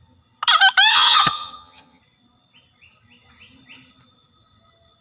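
Green junglefowl cock crowing once: a short, hoarse two-part crow, a brief first note running straight into a longer harsh one, loud and about a second long. A few faint chirps follow.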